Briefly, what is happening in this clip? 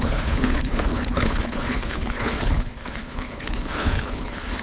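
Kona Honzo hardtail mountain bike riding down a dirt singletrack: steady wind rush over a chest-mounted action camera's microphone, with tyre noise on dirt and leaves and a constant patter of small knocks and rattles from the bike over the bumps.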